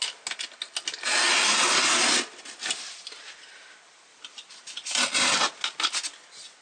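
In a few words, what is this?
packing tape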